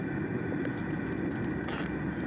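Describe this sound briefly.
Plastic freezer bag and zip tie being handled.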